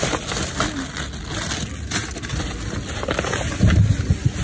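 Black plastic garbage bags rustling and crinkling as they are pulled about and rummaged through, with a few dull thumps about four seconds in.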